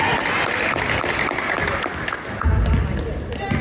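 A basketball being dribbled on a hardwood gym floor: quick, even bounces about four a second that stop about two and a half seconds in, echoing in the gym over background voices.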